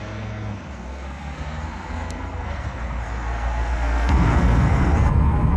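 A Nissan Qashqai with a 1.5 diesel engine approaching along a street, its engine and tyre noise growing steadily louder as it comes closer.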